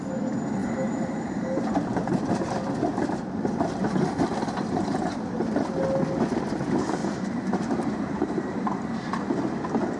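Articulated electric tram running past close by, its steel wheels rumbling and clicking over the rail joints and track crossings. The clicks come more often in the second half.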